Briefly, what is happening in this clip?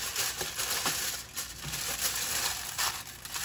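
Aluminium foil being folded and crimped by hand, crinkling in irregular spells with short pauses.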